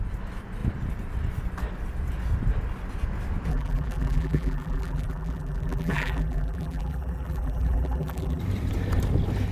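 Wind rumbling on a handheld phone's microphone, with small handling knocks. A low steady hum joins in during the second half.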